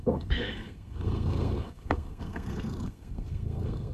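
Calico cat purring faintly, in stretches of about a second with short breaks between, plus a light click or two.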